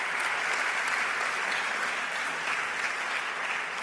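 Audience applauding steadily in a large hall, easing off slightly near the end.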